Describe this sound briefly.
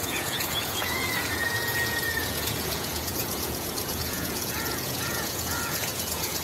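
Outdoor ambience with a steady hiss and faint bird calls.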